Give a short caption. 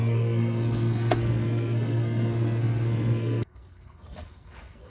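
Steady electric hum of a robotic vending machine while its lift carries a bottle, with a few light clicks and knocks.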